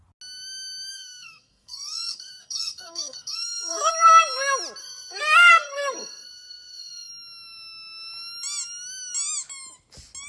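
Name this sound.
dog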